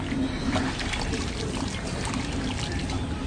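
Water trickling and splashing in small, irregular spurts, as from hands working at the edge of a shallow field ditch.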